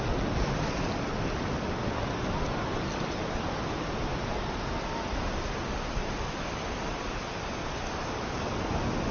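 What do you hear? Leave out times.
Shallow beach surf washing in over the sand: a steady rushing of small waves.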